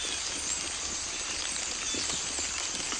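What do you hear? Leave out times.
Close-up nature ambience of fine crackling and rustling with a high hiss.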